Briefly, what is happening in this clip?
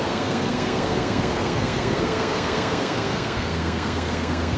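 Small waves washing up onto a sandy beach: a steady hiss of surf.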